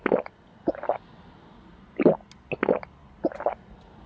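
Loud gulps of a person drinking through a straw from an insulated tumbler, about six swallows spaced roughly half a second to a second apart.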